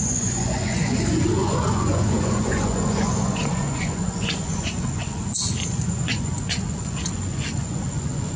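Insects giving a steady high-pitched drone, with scattered short clicks and one sharp, louder click a little past halfway.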